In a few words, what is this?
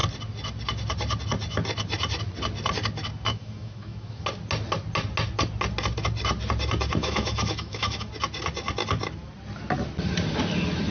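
wood whittling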